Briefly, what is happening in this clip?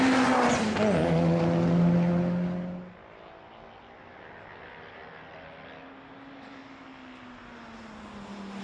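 Turbocharged 4G63 inline-four of a Mitsubishi Lancer Evolution VIII (CT9A) race car passing at speed.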